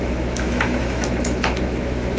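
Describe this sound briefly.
Scattered light clicks and taps of makeup brushes and cosmetic containers being handled on a vanity table while brushes are switched.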